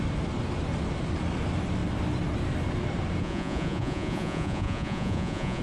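Steady machinery din of a sawmill's conveyor line running, with a steady hum held throughout.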